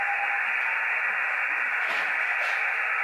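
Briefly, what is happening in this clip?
Amateur radio transceiver's speaker giving a steady band-limited hiss of receiver band noise.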